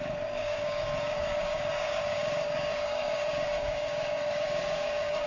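A steady engine-like drone: a constant high whine over a rough rumble, at an even level.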